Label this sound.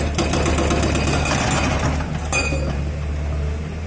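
hydraulic breaker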